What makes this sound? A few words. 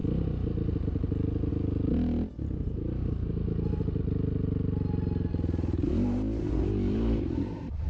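dirt bike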